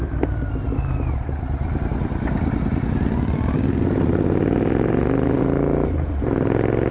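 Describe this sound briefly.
Royal Enfield Continental GT 650 parallel-twin motorcycle with an aftermarket slip-on exhaust, ridden on the road. The engine note falls early on.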